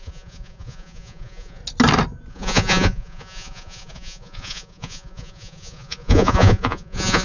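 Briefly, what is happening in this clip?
Metal cutlery and utensils clattering into a plastic cutlery tray in three short bursts as they are wiped and put away, over a faint steady hum.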